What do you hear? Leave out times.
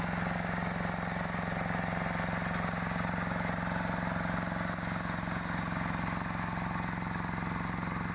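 Yanmar hand tractor's single-cylinder diesel engine running steadily while its rotary tiller churns a muddy, grassy rice paddy.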